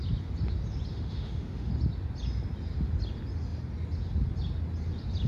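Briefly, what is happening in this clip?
Birds chirping.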